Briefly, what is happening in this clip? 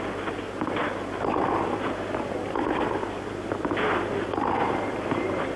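Tennis rally.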